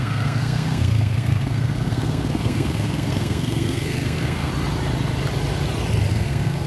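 Small motorcycles and scooters riding past one after another at low speed, their engines making a steady low drone.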